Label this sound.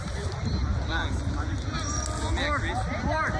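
crowd voices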